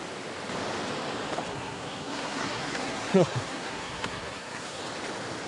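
Surf washing against a rock jetty, a steady rush of waves. A short voice sound about three seconds in is the loudest moment, and a single sharp click follows about a second later.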